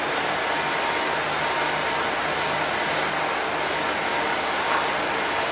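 Steady machine whirring: a rushing hiss over a low, unchanging hum, like a fan or a pump running.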